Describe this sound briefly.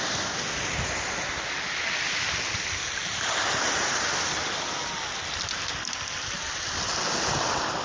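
Sea waves breaking and washing up a pebble beach.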